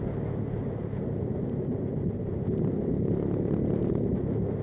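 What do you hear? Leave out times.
Junak motorcycle engine running under way, its pitch shifting a few times, mixed with wind and road rumble.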